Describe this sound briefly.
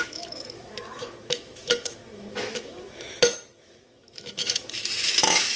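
Small clicks and knocks of plastic parts and battery contacts being handled.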